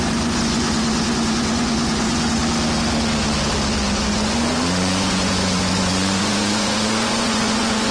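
2276 cc air-cooled Volkswagen flat-four revved and held at raised revs for about four seconds, dipping briefly, then revved up again and held before dropping back toward idle near the end. The engine is still warming up from a cold start.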